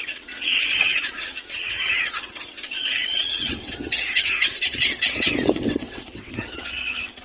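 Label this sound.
cormorant chick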